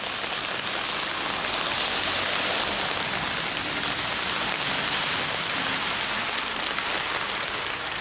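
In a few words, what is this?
rain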